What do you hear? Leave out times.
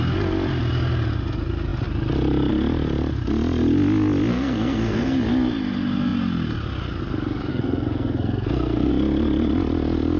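Dirt bike engine running under a constantly changing throttle on a rough trail, its pitch climbing and falling with the revs and gear changes.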